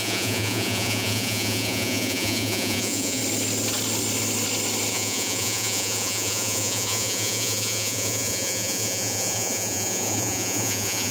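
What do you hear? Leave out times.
Vacuum excavation truck running steadily.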